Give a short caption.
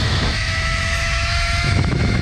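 Zipline trolley pulleys running along the steel cable with a steady whine that rises slowly in pitch as the rider gathers speed, under heavy wind buffeting on the microphone.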